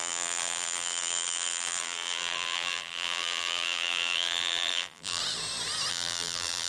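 Cordless drill running under load, boring out a damaged bolt hole in a Subaru FA24 engine block so it can be retapped to a larger NPT thread. Its high whine wavers in pitch, eases off briefly about two and a half seconds in, and stops for a moment near six seconds before starting again.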